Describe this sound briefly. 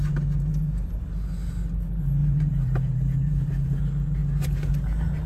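Car engine running, heard from inside the cabin: a steady low drone with a few faint clicks.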